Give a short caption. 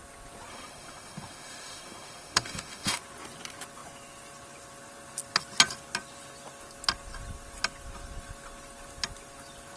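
Knocks and taps of gear being handled on a bass boat's deck over a steady faint hum.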